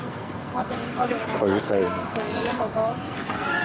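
A man speaking Cantonese, with faint open-air background noise.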